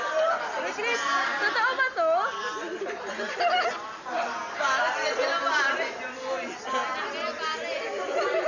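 Chatter of a crowd of students, with many voices talking over one another at once and no single voice standing out.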